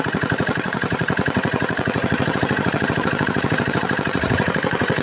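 Small engine running steadily at an even idle, a fast, regular putter.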